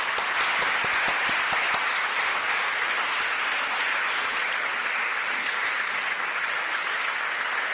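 Audience applauding, a steady dense clapping that holds throughout.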